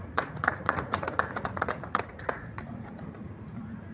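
A few people clapping, an uneven round of claps that dies away about two and a half seconds in.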